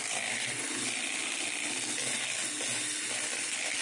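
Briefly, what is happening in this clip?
Electric hand mixer running, its wire beaters whisking egg whites in a plastic bowl, with some clicking of the beaters against the bowl.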